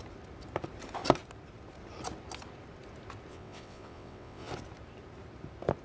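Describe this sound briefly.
Kittens clambering around plastic litter trays: a scattered series of light knocks, clicks and scratches.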